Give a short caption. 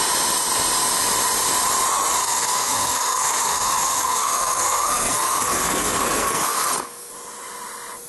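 Longevity 42i plasma cutter cutting through thick-wall 4130 chrome-moly steel tube.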